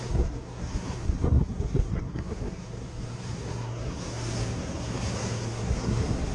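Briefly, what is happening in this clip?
A RIB running at speed: wind buffeting the microphone and water rushing along the hull over the steady drone of its engine.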